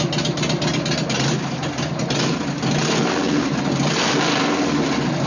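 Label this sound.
motorcycle engine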